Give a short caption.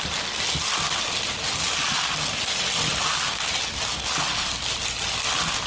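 Thin disposable plastic gloves crinkling and rustling as hands toss and squeeze seasoned spinach in a glass mixing bowl, a busy, irregular crackle that keeps going.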